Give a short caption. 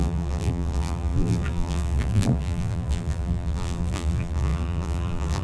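Glossy trading cards being slid and flipped through by hand, one after another.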